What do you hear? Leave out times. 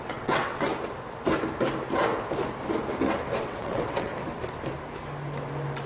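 Eating sounds from close up: fingers picking at rice and meat in a plastic bowl and food being chewed, heard as a run of short clicks, taps and rubs.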